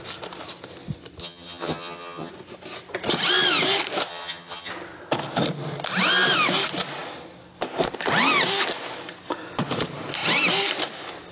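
Autofeed drywall screw gun driving collated screws into plasterboard: four short runs of the motor, each whine rising and then falling, about every two seconds, with small clicks and knocks between them.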